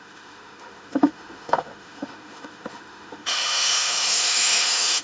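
Two light knocks, then an aerosol can of Great Stuff expanding foam spraying into a wall cavity: a steady hiss lasting about two seconds that cuts off suddenly.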